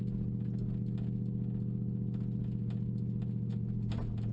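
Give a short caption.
Tow vehicle's engine droning steadily as a trailered boat is pulled up a launch ramp, heard from aboard the boat, with frequent small clicks and rattles from the boat shaking on its trailer.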